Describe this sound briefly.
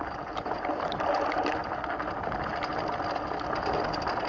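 Mountain bike ridden fast on a dirt forest trail: tyre noise with the bike rattling and clattering over roots and rough ground.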